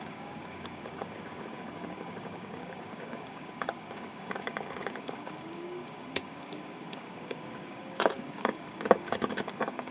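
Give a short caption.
Small hard parts being handled while a power cord is fitted with a new plug.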